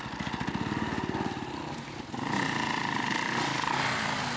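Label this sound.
motorcycle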